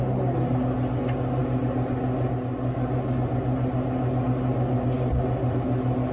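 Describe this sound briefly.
A steady low electrical hum with a few even overtones, from a running kitchen fan or appliance motor. A few soft knocks come through it.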